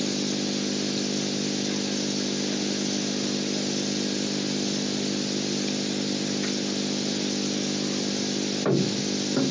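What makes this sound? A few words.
hum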